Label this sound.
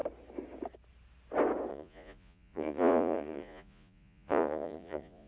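radio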